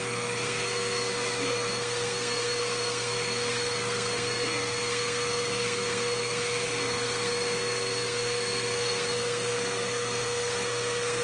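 Vacuum cleaner running steadily with its hose and brush attachment worked over a husky's coat, a constant motor drone with a fainter high whine over it.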